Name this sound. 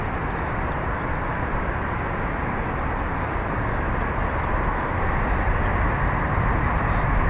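jet engine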